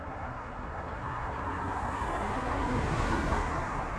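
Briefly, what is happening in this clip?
A road vehicle passing by.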